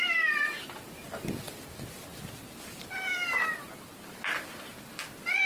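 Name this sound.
cat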